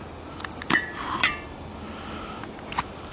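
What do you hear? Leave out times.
A steel knife blade cutting a red bell pepper on a stainless steel plate, clinking against the plate. There are a handful of sharp, irregularly spaced metallic taps, each with a short ring.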